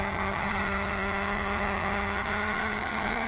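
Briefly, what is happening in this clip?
Honda CBR1000RR's inline-four engine, breathing through a full Akrapovic exhaust, running hard at high revs.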